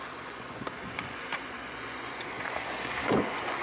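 A Honda CR-V door shut with a single solid thud about three seconds in, after a few faint clicks over a steady low background.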